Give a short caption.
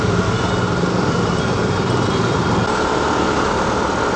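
Rusi ADX150 scooter's 150 cc liquid-cooled four-valve engine running steadily while riding slowly in traffic, mixed with road and traffic noise.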